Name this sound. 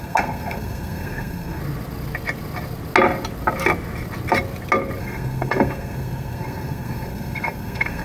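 brake shoes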